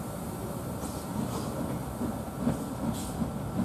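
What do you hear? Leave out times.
S&DJR 7F 2-8-0 steam locomotive running light at low speed past, with steam hissing and its wheels and motion clanking.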